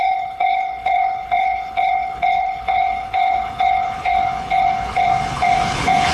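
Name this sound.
train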